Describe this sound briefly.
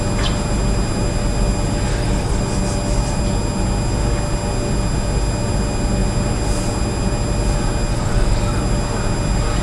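Steady low electrical hum with faint high steady whine tones, the noise floor of a computer recording setup, with a scattering of faint light clicks.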